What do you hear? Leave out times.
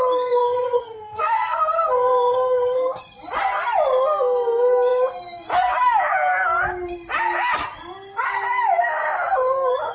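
Four-month-old Siberian husky puppy howling.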